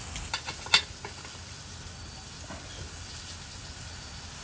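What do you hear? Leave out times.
Hot Italian sausages and flour tortillas sizzling steadily on a charcoal kettle grill.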